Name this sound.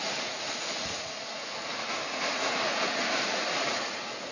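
steam locomotive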